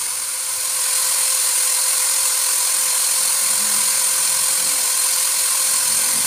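Electric drill motor running steadily with a faint even whine, spinning a fishing float on a needle while sandpaper is held against it to shape it. It gets a little louder about a second in.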